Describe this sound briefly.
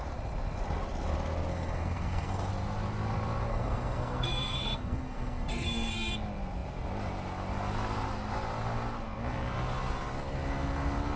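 Yamaha MT15 motorcycle engine accelerating and shifting in traffic, its pitch climbing and dropping back again and again over a steady rush of wind.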